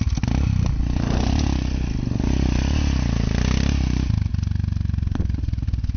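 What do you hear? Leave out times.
Yamaha XTZ Ténéré's 660 cc single-cylinder engine revving and running hard as the bike circles and slides on loose dirt, with dirt and gravel crunching and crackling under the tyres.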